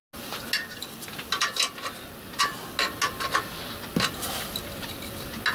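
Light metallic clicks and clinks, about a dozen at irregular intervals, as small blanking plugs and a tool are handled and fitted into the bushes of a model steam locomotive boiler.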